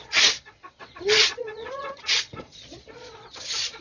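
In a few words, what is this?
chicken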